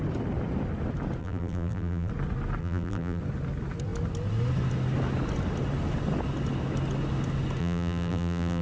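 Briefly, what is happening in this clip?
SsangYong Rexton driving slowly on a gravel forest road: a steady low engine drone over tyre noise on gravel, with scattered light clicks.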